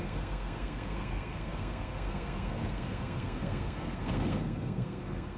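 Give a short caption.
Andrew Barclay 0-6-0 saddle tank steam locomotive running along the line, heard from inside its cab.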